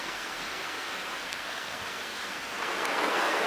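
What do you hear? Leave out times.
Shallow, rocky river rushing over stones, a steady noise of running water.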